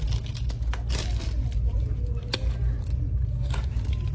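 Hanging wooden bead lanyards and their card tags being handled on a store rack: irregular rustling with a few sharp clicks, the clearest about halfway through, over a steady low hum.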